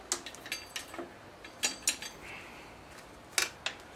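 Scattered metallic clinks and taps from tools and parts being handled on an outboard engine, one of them ringing briefly about a second in.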